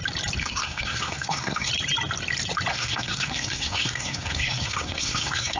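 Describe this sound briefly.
Small rock waterfall trickling and dripping over a stone ledge into a shallow pond: a faint, steady patter of running water.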